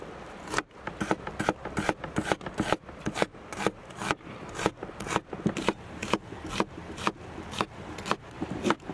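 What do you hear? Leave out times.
Cleaver chopping an onion on a wooden cutting board.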